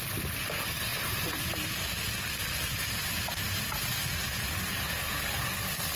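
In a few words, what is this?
gas stove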